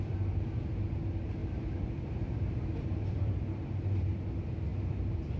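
Steady low hum of an MTR SP1900 electric train standing at a platform with its doors open: the train's onboard equipment running while it is stopped.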